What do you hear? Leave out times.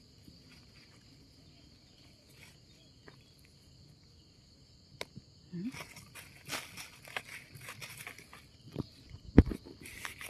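Hands rustling and crunching through dry leaf litter and soil while digging termite mushrooms out of the ground.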